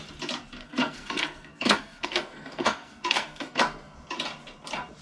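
Hydraulic bottle jack of a shop press being pumped by hand, its pump stroke clicking about twice a second, as it forces a new cylinder liner down into an OM617 diesel block.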